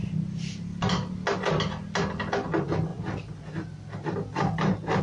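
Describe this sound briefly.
Clicks, knocks and clatter of a microwave oven's sheet-metal outer cover being unscrewed and taken off, in quick irregular strokes.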